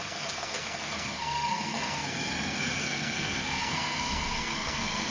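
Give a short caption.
Electric hand mixer whipping egg white in a small stainless steel pan: a steady motor whir with scattered clicks.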